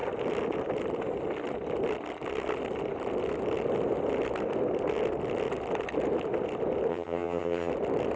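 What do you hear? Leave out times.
Muffled road and wind noise of a bicycle in motion, picked up by a bike-mounted camera, with scattered sharp clicks and rattles from bumps in the pavement.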